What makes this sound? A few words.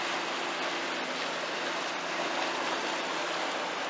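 waves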